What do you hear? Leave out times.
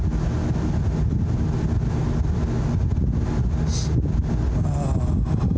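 Steady low rumble and hum inside a stopped vehicle's cabin, its engine idling.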